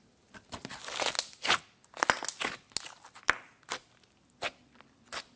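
Glossy pink slime being pressed and kneaded by hand, giving a run of sharp crackling pops and squishes at an uneven pace, starting about half a second in.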